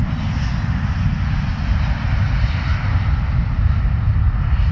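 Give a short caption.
Airbus A330-900neo's Rolls-Royce Trent 7000 turbofans at takeoff thrust during the takeoff roll.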